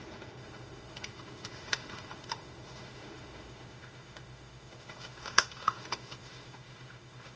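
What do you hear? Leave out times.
Irregular clicks and knocks of a plastic cup and silicone spatula against a plastic mixing bowl as soft shave-soap paste is scraped and pressed with rubber-gloved hands.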